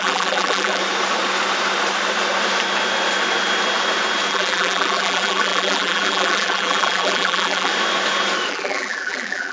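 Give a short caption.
Electric food processor running steadily, blending vegetables and salt into a wet paste.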